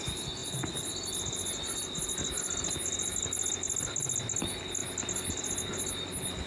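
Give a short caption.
Crickets chirping.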